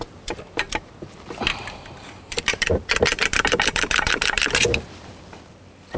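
Rapid clicking and scraping, about ten clicks a second for roughly two seconds, as the rubber water-pump impeller of a Yamaha outboard lower unit is pried and worked up the driveshaft; a few single clicks come before it and one after.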